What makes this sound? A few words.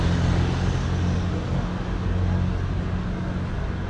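motor vehicle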